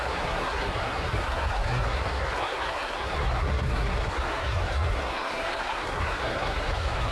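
Stream water running steadily, with a low rumble underneath that rises and falls.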